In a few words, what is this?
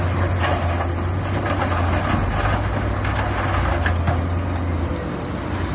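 heavy machinery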